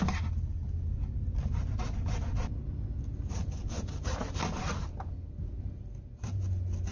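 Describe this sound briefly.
Knife slicing raw potatoes and an onion on a metal cutting sheet: repeated scraping, slicing strokes, with a few sharp taps of the blade against the metal.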